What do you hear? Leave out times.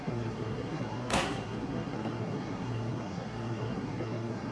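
Standing 415 series electric train humming steadily while stopped at the platform.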